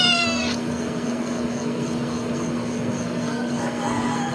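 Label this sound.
kitten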